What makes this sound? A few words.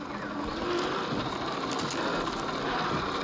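RC car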